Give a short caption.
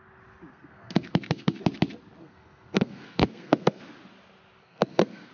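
Riakeo 'Leidenschaft' 77-shot firework compound cake in 25 and 30 mm calibre firing.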